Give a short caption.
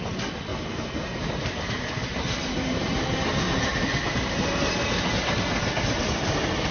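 South Western Railway Class 450 Desiro electric multiple unit coming in over the pointwork.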